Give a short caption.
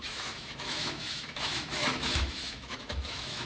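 Fountain pen nib scratching across rough, heavy drawing paper in quick runs of hatching strokes, with short pauses between runs.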